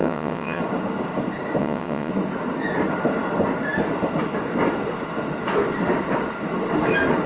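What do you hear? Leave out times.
Running noise inside a passenger car of an electric train under way: a steady rolling rumble with scattered clacks of the wheels over the rail joints and a few faint steady tones.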